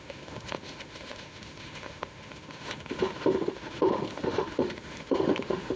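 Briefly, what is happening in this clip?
Hands rubbing and squeezing a wet item in water in a metal basin: irregular bursts of squelching and splashing, with pauses between them.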